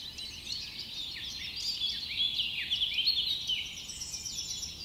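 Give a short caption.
A chorus of many songbirds singing at once.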